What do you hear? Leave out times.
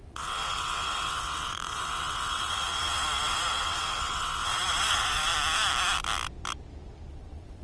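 Bait clicker on an Abu Garcia 6500 baitcasting reel buzzing as a fish runs with the bait and pulls line off the spool.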